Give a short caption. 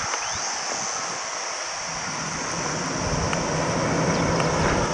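Insects droning steadily at a high pitch, with a few soft footsteps.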